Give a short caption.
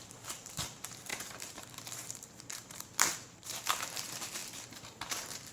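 Clear plastic shrink-wrap being peeled and crinkled off a Blu-ray case.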